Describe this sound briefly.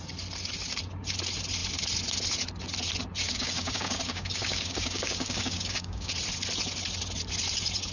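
Hands handling and rubbing a sanded resin 3D-printed wheel pattern: scratchy rustling in uneven stretches.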